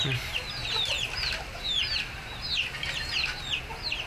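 Chicks peeping: many short, high chirps that fall in pitch, coming several half a second in quick clusters.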